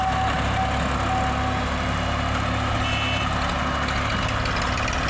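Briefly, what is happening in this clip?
Diesel engines of a wheeled EX100 excavator and a farm tractor running steadily as the excavator loads soil into the tractor's trolley.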